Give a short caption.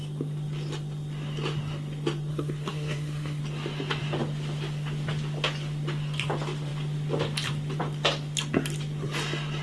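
A person chewing a mouthful of chicken nugget close to the microphone: many small, irregular mouth clicks and soft crunches, over a steady low hum.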